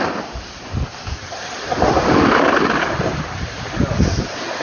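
Snowboard edges scraping and sliding over packed snow, mixed with wind rushing on the microphone; the scrape swells about halfway through.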